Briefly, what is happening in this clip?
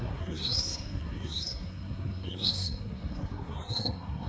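A crested goshawk chick's begging calls.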